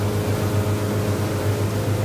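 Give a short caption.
Motorboat engine running steadily under way towing a tube, with the wake churning and wind buffeting the microphone.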